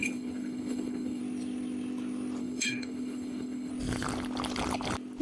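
A metal spoon clinking against a ceramic dish, once faintly and then once sharply with a short ring about the middle, over a steady low hum. Then sipping from a ceramic mug, ending in a louder knock.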